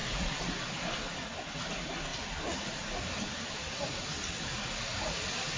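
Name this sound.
background noise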